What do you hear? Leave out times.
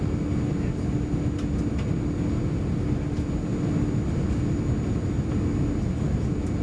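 Steady engine and airflow noise inside the cabin of an Airbus A380 with Rolls-Royce Trent 900 engines, climbing after takeoff. A steady hum runs through the low rushing noise.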